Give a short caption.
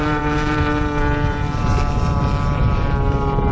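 Radio-controlled Extra 260 model aerobatic plane's engine and propeller running in flight, a steady drone.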